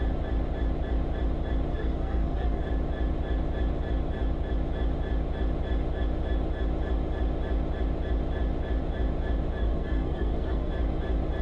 Class 66 diesel engine, idling
Class 66 diesel engine of Belgian private rail operator DLC idling in cold weather at the Montzen freight station. Behringer B2 Pro and Zoom H4.
Plombières, Belgium, 14 November 2008